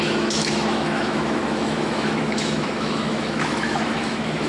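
Steady low mechanical hum with water lapping, and a few light clicks.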